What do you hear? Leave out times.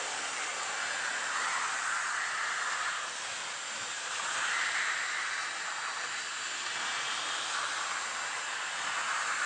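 Shop vacuum running, its hose nozzle sucking up dirt and debris from a greasy belly pan.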